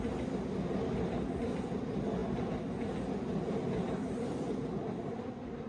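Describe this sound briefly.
Kintetsu electric train passing at speed: a low rumble builds as it approaches.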